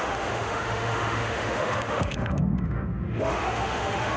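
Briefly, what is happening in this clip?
Wave pool water sloshing and splashing.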